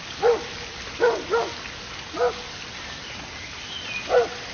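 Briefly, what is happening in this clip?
Outdoor rural ambience: a steady soft hiss with small birds twittering now and then.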